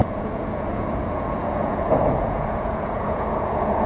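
Steady hum of road traffic on the highway bridge overhead, after a brief loud low hum that cuts off suddenly just after the start.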